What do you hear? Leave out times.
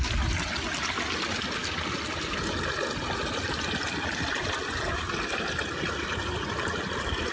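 Shallow stream trickling steadily over stones.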